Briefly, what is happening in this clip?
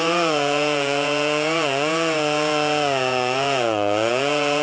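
Gas chainsaw cutting wood.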